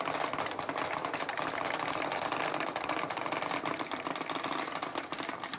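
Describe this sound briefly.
Scattered knocks and clacks as a brick is set on a perforated wooden slope and marbles are handled.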